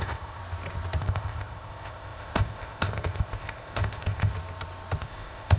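Typing on a computer keyboard: irregular keystroke clicks, a few louder than the rest, over a steady low hum.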